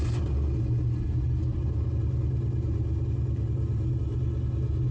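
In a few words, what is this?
car engine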